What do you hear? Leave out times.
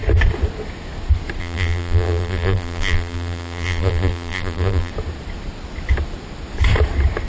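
Low rumbling on a body-worn action camera's microphone.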